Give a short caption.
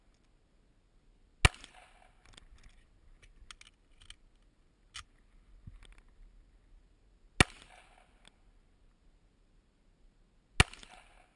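A shot timer's start beep.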